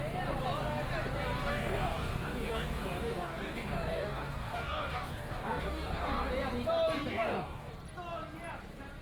in the traditional market, vendors selling sound, traffic sound
Taoyuan City, Taiwan, 4 January 2018, 09:12